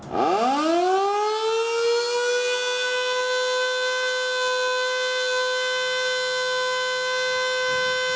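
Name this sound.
warning siren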